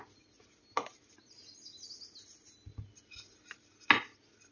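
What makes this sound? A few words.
rolling pin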